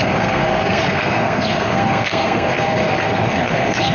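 A person eating noodles and fresh vegetables: chewing and mouth smacks, with a few sharp clicks scattered through, over a steady background hiss.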